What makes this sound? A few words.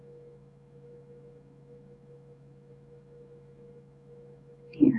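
computer mouse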